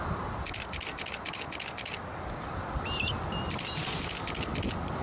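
Low steady rumble, with two runs of rapid sharp clicks and a few short high chirps.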